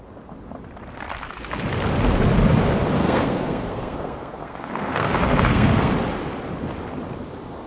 Beach in Sukhumi, Abkhazia (Georgia) - Waves breaking onto the beach in Sukhumi
Recored with a Tascam DR-05 held half a meter above the breaking waves.